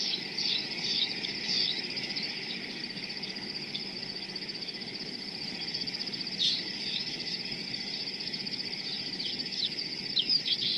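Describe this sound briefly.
Rüppell's long-tailed starlings calling in short notes, in scattered clusters.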